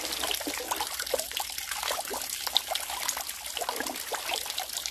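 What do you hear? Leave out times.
Water running from a bamboo spout into a wooden tub and trickling over onto the ground, with small splashes as leafy greens are washed in the tub.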